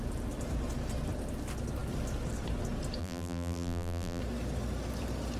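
Flour-coated chicken pieces frying in hot oil in a skillet: a steady sizzle dotted with many small crackles and pops.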